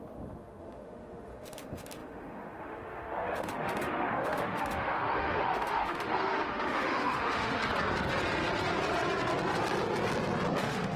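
Eurofighter Typhoon's twin EJ200 jet engines at high power as it climbs away after take-off. The sound grows much louder about three and a half seconds in and stays loud, with a slowly sweeping, phasing rush.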